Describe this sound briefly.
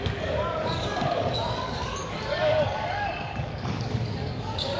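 Basketball game in a gym: a basketball bouncing on the hardwood floor amid voices of players and spectators, echoing in the large hall.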